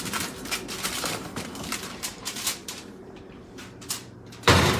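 Aluminum foil crinkling in small crackles as a foil-covered baking dish is handled, then a loud scraping clatter near the end as the dish goes onto the oven rack.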